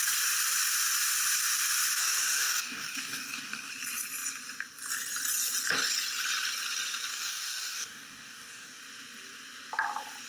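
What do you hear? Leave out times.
Steak searing in a hot nonstick frying pan.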